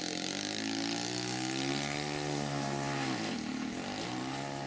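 Small single-engine propeller plane flying low, its engine a steady buzz, with a brief swooping sweep through the tone about three and a half seconds in.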